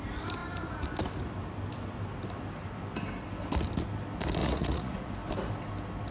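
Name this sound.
hand tools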